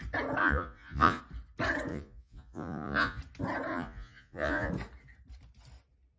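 Young puppy giving a string of short growling barks, about one every half second to a second, that stop about five and a half seconds in.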